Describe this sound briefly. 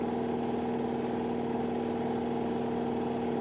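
Hoover Optima OPH714D washing machine on its final spin, the drum turning at a steady high speed: an even motor whine with a two-note hum that does not change.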